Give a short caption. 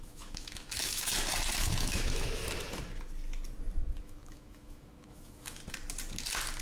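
Panini Contenders football trading-card pack wrappers being torn open and crinkled by hand, in repeated bursts of rustling with short pauses between.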